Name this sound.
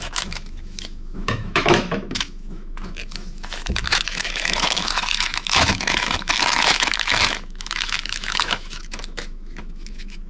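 card pack wrapper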